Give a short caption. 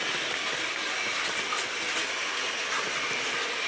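Battery-powered Plarail toy trains running on plastic track: a steady high motor whir with constant fine clicking of the wheels on the track.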